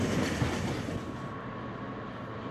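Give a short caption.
Freight train hopper wagons rolling past close by, their wheels clacking rhythmically over rail joints.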